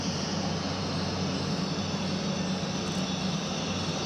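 Hokuriku Shinkansen train pulling slowly into the station platform: a steady low hum and rumble.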